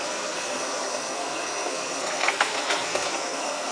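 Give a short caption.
Samsung WF8804RPA front-loading washing machine filling with water for the main wash of its hand-wash 30 programme: a steady rushing hiss of water through the inlet valve and detergent drawer that starts abruptly.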